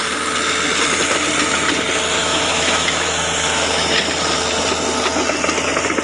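Diesel engine running at a steady speed, a constant low drone that neither rises nor falls.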